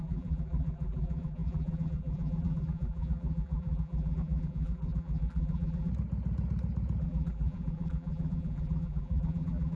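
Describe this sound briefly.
Honda Steed 400's V-twin engine catching on the electric starter and idling steadily through aftermarket slash-cut mufflers.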